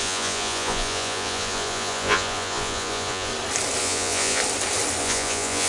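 Beef mince and onions frying in butter in a pan, a steady sizzle, with a fork stirring and breaking up the meat and tapping against the pan a few times.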